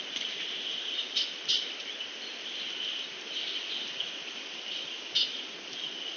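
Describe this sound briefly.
Outdoor pond ambience: a steady high-pitched insect trill, like crickets.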